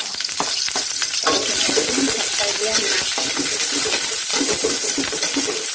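Sliced shallots and garlic sizzling in hot oil in a wok, with a spatula scraping and clicking against the pan as they are stirred.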